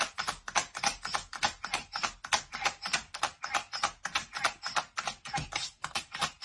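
Dog's paw hammering a recordable pet talking button, about five or six presses a second: rapid plastic clicks, each cutting off and restarting the recorded word 'treat'. The clicking stops just before the end.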